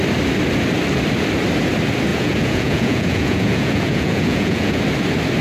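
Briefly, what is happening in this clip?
Steady rushing of fast-flowing river rapids, an even roar with no let-up.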